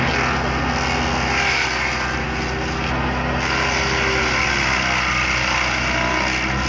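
Cangini hydraulic stump grinder on a mini excavator cutting into a tree stump: the excavator's engine runs steadily under load while the grinder wheel chews through wood, its pitch wavering as it bites.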